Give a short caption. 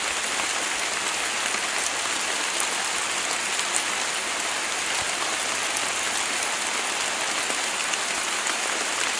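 Steady rain falling on leafy foliage: a continuous, even patter with occasional single drops standing out.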